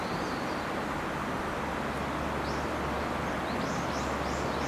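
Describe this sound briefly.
Steady outdoor background noise with a low hum, and small birds chirping.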